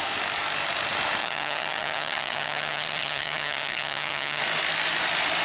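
Tractor-driven rice thresher running steadily while threshing paddy: the drum and straw blower make a dense, even rushing noise over a steady low engine hum.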